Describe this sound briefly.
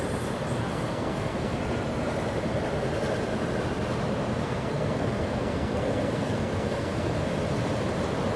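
CSX intermodal freight train's cars rolling past at speed: a steady loud rumble of steel wheels on rail, with brief high-pitched wheel squeals now and then.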